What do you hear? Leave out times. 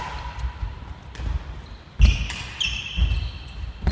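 Badminton rally.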